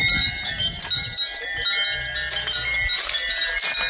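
A hen fussing, with several steady high ringing tones at different pitches behind it.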